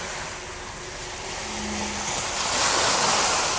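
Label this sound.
ocean waves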